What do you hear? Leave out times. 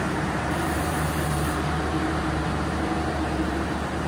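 Steady mechanical hum and rumble of an INKA battery-electric tram on the track, with a few steady low tones running through it.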